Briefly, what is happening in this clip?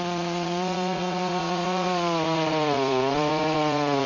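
Farmertec Holzfforma G660 two-stroke chainsaw revved in short bursts that fall away.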